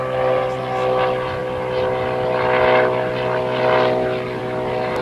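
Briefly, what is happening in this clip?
Phantom ultralight's engine and propeller running steadily as the aircraft lands and rolls along the ground.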